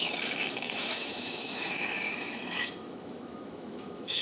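Surgical suction tip drawing fluid and air from the abdomen with a steady rasping hiss. It stops after about three seconds and starts again just before the end.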